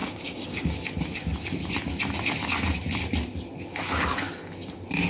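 Thick fermented idli batter being beaten with a metal spoon in an aluminium pot: a run of quick, rhythmic wet slaps and squelches as the salt, sugar and oil are mixed in and the batter is aerated. A sharp knock near the end.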